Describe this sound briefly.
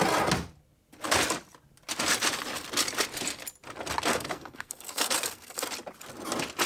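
Wide cabinet drawers sliding open and shut, and loose stained glass pieces clinking and rattling in their trays as they are rummaged through.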